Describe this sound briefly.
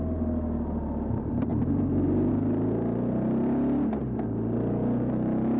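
BMW R1200GS flat-twin boxer engine running under way, its pitch rising and falling as the rider accelerates and backs off the throttle.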